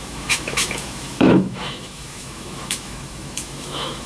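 Handling noises of a hair-product bottle and wet hair: a few light clicks and one louder thump about one and a half seconds in.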